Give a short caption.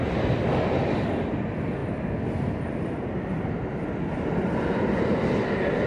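New York City subway train noise echoing in an underground station.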